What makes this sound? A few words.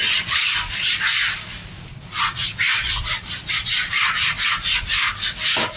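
scrub brush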